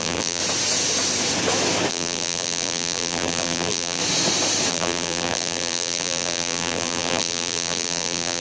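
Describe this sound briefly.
Bottle labelling and inspection machine running: a steady mechanical hiss over a low hum, with frequent light clicks as the conveyor carries plastic bottles through.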